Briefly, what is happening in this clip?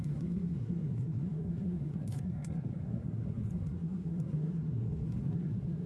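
Jet airliner engines and airflow heard from a cabin window seat over the wing: a steady, deep noise.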